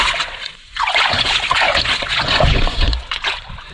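River water splashing and sloshing as a person rinses off at the bank, in a run of splashes with short pauses between them. The heaviest splash comes about two and a half seconds in.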